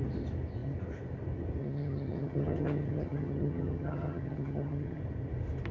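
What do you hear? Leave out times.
Intercity train running noise heard from inside a carriage as it slows into a station.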